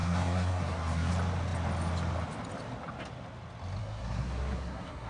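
Komatsu D65P-11 crawler bulldozer's diesel engine running under load as the dozer pushes dirt, with scattered clinks and rattles from the steel tracks. About halfway through the engine note falls away, then picks up again at a lower pitch.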